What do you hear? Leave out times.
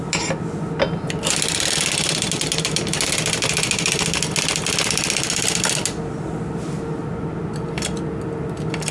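Circular sock machine running.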